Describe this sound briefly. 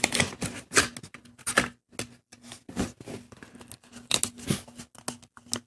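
Sheet of printer paper being folded, pressed and shaped by hand: irregular bursts of rustling, crinkling and crisp clicks, with short pauses between handfuls of work.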